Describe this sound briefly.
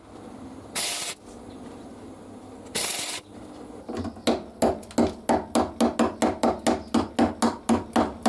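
Stick (arc) welding.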